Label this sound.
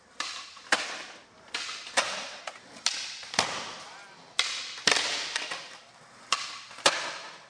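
skateboard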